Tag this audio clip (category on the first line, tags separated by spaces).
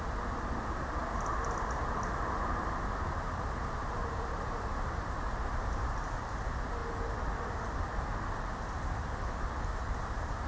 Soundscapes > Nature
soundscape meadow phenological-recording alice-holt-forest nature raspberry-pi natural-soundscape field-recording